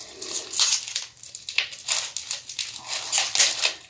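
Plastic packaging rustling as it is handled, in short irregular bursts, with three sharp snaps, about half a second in and near the end.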